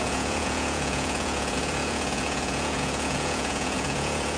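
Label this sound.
chainsaw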